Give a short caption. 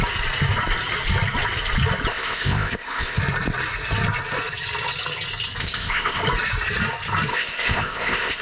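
Water and wet laundry sloshing and splashing in a washing machine's stainless steel drum as it tumbles during the wash, heard from inside the drum.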